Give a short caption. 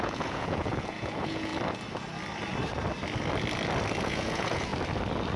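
Motorcycle engines running at speed alongside, mixed with wind rushing over the microphone of a moving bike.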